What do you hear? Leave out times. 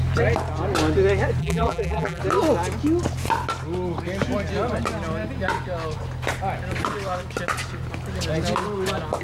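Pickleball rally.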